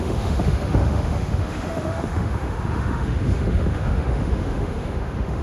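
Ocean surf breaking and washing up a sandy beach, with strong wind buffeting the microphone in a steady low rumble.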